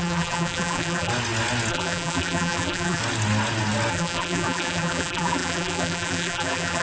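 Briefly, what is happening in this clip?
Indoor bicycle turbo trainer humming as the rear tyre spins on its roller under slow pedalling. The pitch wavers slightly in a steady rhythm.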